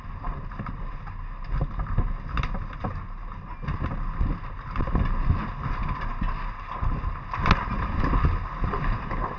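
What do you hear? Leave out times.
Earthquake shaking picked up by a trail camera's microphone: a loud, continuous low rumble with dense rattling and knocking.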